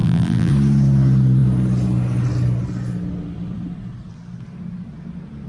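A motor vehicle's engine running close by, loudest about a second in and fading away after about three seconds.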